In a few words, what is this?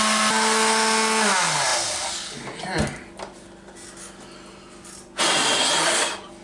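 detail sander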